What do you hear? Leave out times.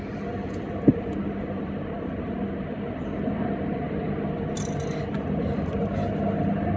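Handheld dual-probe battery spot welder joining nickel strip to 18650 cell terminals through a copper bus bar.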